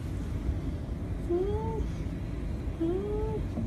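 A cat meowing twice, about a second and a half apart. Each meow is short and rises then falls in pitch.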